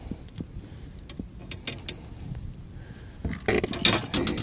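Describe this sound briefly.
Scattered metallic clicks and clinks of pliers and a topwater plug's treble hooks as a redfish is unhooked in a landing net on a fiberglass boat deck.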